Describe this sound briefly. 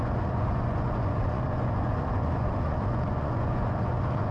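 Harley-Davidson V-twin motorcycle engine under way.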